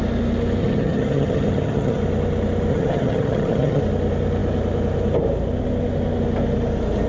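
Engine of a truck-mounted forklift running steadily close by, with an even, unchanging hum.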